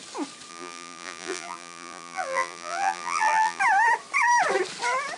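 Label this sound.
puppy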